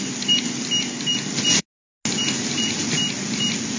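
LED phototherapy mask unit beeping: short high beeps, about two to three a second, over steady background noise. The sound cuts out completely for a moment about one and a half seconds in.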